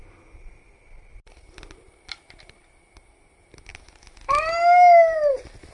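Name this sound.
cat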